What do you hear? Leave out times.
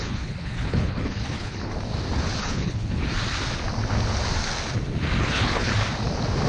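Wind noise buffeting the camera microphone while skiing fast, with the rhythmic scrape of ski edges biting into groomed snow on short linked turns.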